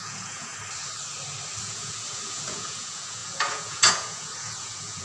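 Murukku dough deep-frying in hot oil in an aluminium kadai: a steady sizzle of bubbling oil. About three and a half seconds in come two sharp metallic clinks, the second the louder, as utensils knock against a steel tray.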